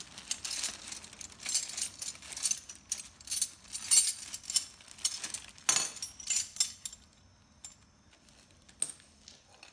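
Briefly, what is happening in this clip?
Metal hand tools, wrenches and sockets, clinking and rattling against one another as they are rummaged through, in busy bursts with short pauses between.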